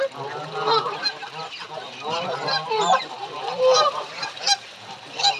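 A flock of Canada geese honking, many calls overlapping in quick succession.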